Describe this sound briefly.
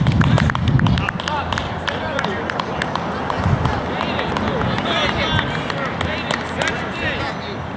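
Scattered hand clapping from spectators, mixed with people talking.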